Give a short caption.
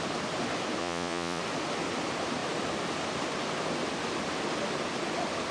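Steady rush of a rocky stream cascading over a small waterfall, with no break.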